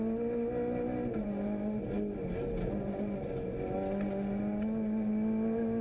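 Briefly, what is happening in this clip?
Renault Clio rally car's engine, heard from inside the cabin, pulling hard on a tarmac stage.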